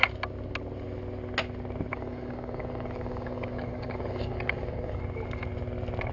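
Small aircraft engine idling steadily, with a few light clicks and knocks of handling, the sharpest just after the start and another about one and a half seconds in.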